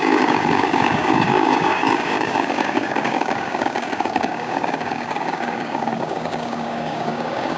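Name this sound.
toy lawn mower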